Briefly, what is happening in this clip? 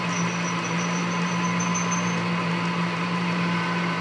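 Home-built mini CNC lathe running a test program with no tool or workpiece.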